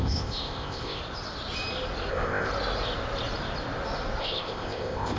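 Outdoor street ambience: small birds chirping over a steady low rumble of city traffic.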